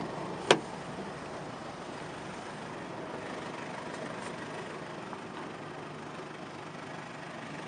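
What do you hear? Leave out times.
Handling noises on a Mitsubishi Pajero's interior and doors.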